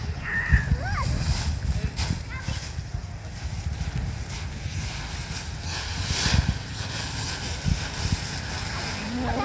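Dry fallen leaves rustling and crunching as a child kicks, throws and wades through a deep pile of them, with a bigger surge of rustling about two-thirds of the way through.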